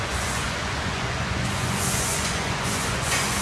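2016 Cummins ISX15 inline-six diesel engine running steadily, with a few short bursts of hiss.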